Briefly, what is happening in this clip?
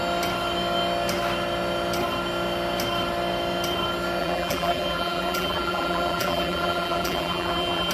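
Okamoto ACC 8-20 DX automatic surface grinder running.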